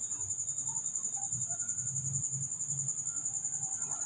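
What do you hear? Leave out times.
A cricket chirping in a steady, high-pitched pulsing trill, with faint scraping of a spatula stirring thickening milk and chhena in a pan beneath it.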